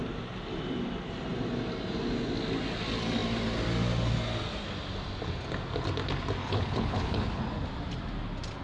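Keikyu electric train running on the line, a hum with pitched motor tones that swells and then fades. About five and a half to seven and a half seconds in come a rapid series of sharp wheel clacks over rail joints.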